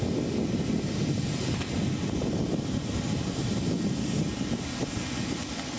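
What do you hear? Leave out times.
F-15E Strike Eagle jet engine noise on the flight line: a steady, loud rumble and hiss with a thin high whine.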